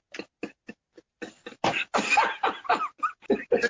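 Men laughing hard in short breathy, wheezing bursts, about three or four a second, swelling into a louder voiced laugh about two seconds in, heard over a phone livestream.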